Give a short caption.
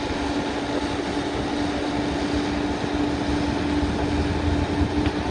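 Tipper truck's diesel engine running while its hydraulic ram raises the loaded dump body to tip soil.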